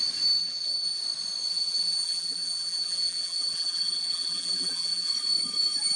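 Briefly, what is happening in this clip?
Locomotive-hauled passenger train arriving and braking, its rumble growing louder as the locomotive and carriages roll past.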